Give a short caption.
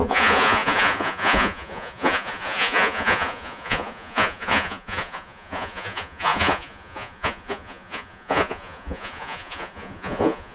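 Metal wire lath being handled and laid over felt paper on a shower floor: irregular rustling and scraping.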